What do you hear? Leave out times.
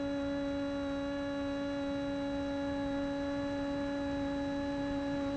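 Profile Draken RC model plane's motor heard from on board in flight.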